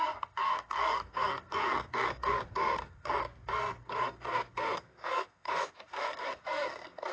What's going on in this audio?
Sound effects > Objects / House appliances
The sound of curved plastic rubbing against tight fabric. It kind of sounds like a squeaky door... kind of.
creak, door, plastic, squeak, squeaky